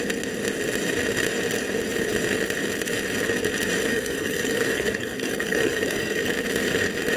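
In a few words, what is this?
welding arc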